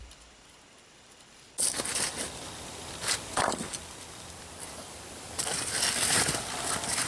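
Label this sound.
stones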